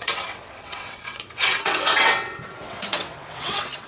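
Light metallic clanks and rattles, a few of them ringing briefly around the middle, as the sheet-metal dash panel of a Simplicity 4040 garden tractor is lifted off with its wiring still attached.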